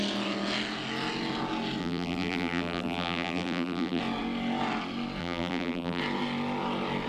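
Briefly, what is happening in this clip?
Offshore powerboat racing engines running at speed: a steady drone made of several held tones that barely changes in pitch or loudness.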